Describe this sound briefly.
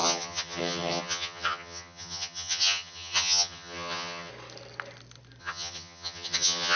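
Cardboard sleeve and plastic tray of a packaged toddler meal being handled and torn open: irregular crinkling and tearing broken by sharp clicks.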